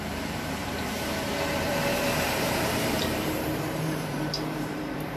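Cooking oil poured from a plastic bottle into an empty stainless-steel karahi, a steady pouring stream into the metal pan.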